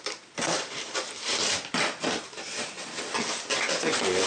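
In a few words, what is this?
cardboard box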